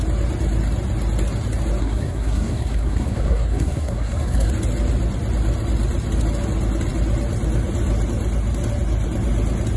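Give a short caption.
Heavy vehicle engine idling steadily, a deep even running sound.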